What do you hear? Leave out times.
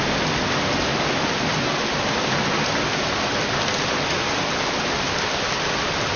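Steady rain falling on a parking lot: an even, unbroken hiss.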